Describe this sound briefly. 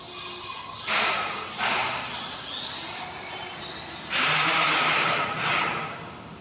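Metal false-ceiling channels being worked at.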